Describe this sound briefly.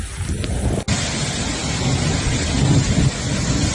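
Heavy rain and gusting wind of a violent squall, with wind rumbling on the microphone.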